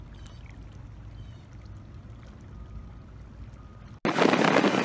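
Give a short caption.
A low steady hum with faint, short high chirps.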